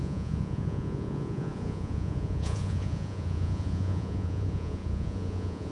a worker using a machine during a street renovation, the sound work in resonnance with this wide street.